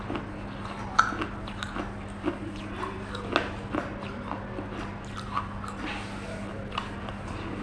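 A person chewing a mouthful of food close to a clip-on microphone: soft, irregular crunches and mouth clicks, with a steady low hum underneath.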